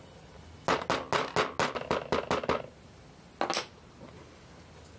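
Small hammer tapping on an SG90 micro servo set on a tiny plastic wheel: one tap, then a quick run of about nine light taps, then another tap or two a second later. The taps are seating the wheel on the servo's output shaft.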